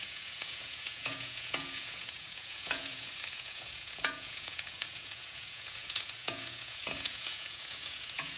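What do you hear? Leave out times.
Sliced zucchini, carrot and onion sizzling as they fry in an enamelled cast-iron skillet, a steady hiss.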